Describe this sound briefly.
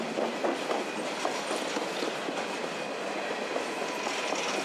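Empty steel coal hopper cars rolling past downhill, their wheels clicking steadily over the rail joints with a continuous rattle.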